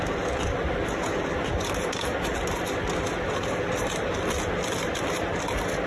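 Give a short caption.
A wooden spoon scraping and clicking against the inside of a plastic cup as a thick mix of sand and resin is scraped out.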